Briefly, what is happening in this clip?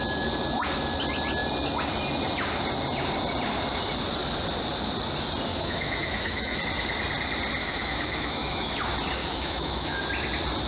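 Steady high-pitched drone of an insect chorus, with a few trills and short sharp calls from other animals, typical of birds, standing out above it now and then.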